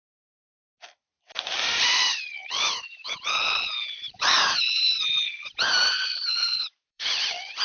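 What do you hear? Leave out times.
Wooden stick being forced and turned through a sharpened Dynabolt anchor washer used as a dowel cutter.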